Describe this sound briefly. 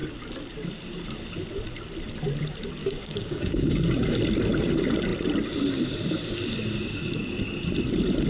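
Scuba diver breathing through a regulator.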